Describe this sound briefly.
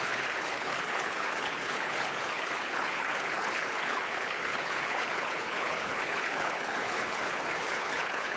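Audience applauding, a steady, sustained ovation.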